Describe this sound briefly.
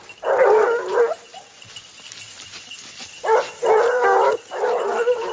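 A pack of grand basset bleu hounds giving tongue together on a scent. Their overlapping baying comes in long bursts that break off and start again several times.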